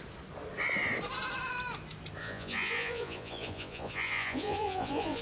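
Animal and bird calls: about four short, harsh calls spaced a second or more apart, with wavering bleat-like calls between them. Over these runs a fast, even high ticking that starts about halfway.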